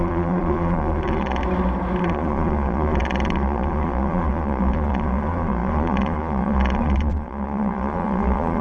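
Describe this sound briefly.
Steady rumble of wind and tyre noise on a bicycle-mounted camera riding along a tarmac street, with a steady low hum underneath.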